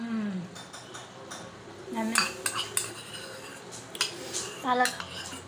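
Metal spoon clinking and scraping against a ceramic bowl as food is scooped up, in a string of irregular clicks, with a few short murmurs of voice between them.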